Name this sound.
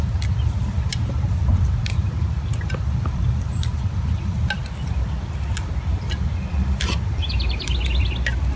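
bird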